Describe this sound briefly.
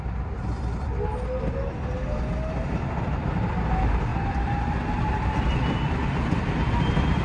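JR West 207 series GTO-VVVF inverter and traction motors whining as the train accelerates.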